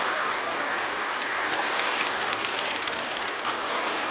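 Steady hiss of sea water washing in the harbour, with a scatter of faint small ticks in the middle.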